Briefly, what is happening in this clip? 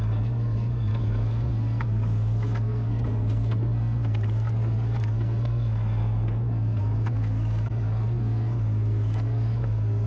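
Caterpillar 305 mini excavator's diesel engine running steadily with a strong low drone, heard from the operator's seat. Irregular clicks and knocks come through as the rake on the arm drags through brush.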